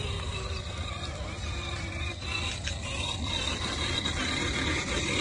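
Footsteps crunching on dry, stony dirt and twigs, with wind noise on the microphone.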